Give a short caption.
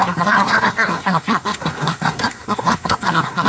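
A flock of chickens and ducks clucking and calling while feeding, with many quick pecking taps.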